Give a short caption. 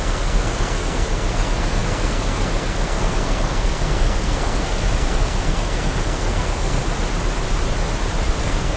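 Waterfall rushing steadily: an even, dense water noise across the range with a heavy deep rumble underneath.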